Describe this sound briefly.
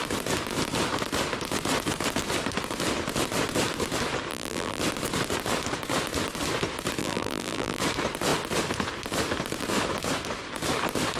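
Aerial fireworks display: a rapid, unbroken barrage of shell bursts and bangs.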